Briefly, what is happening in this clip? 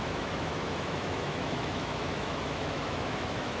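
Yuemei multi-head computerized embroidery machine running in production: a steady, dense mechanical running noise from the many stitching heads.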